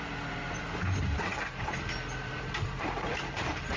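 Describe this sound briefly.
Zetor Forterra 140 HSX tractor's diesel engine running steadily, its speed stepping up and down a little as it drives the forestry trailer's hydraulic log crane, with a high whine that comes and goes.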